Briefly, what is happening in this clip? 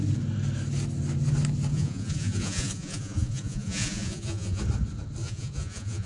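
Cloth rag rubbing and wiping across a fiberglass boat hull with acetone, in short repeated strokes, over a low steady hum.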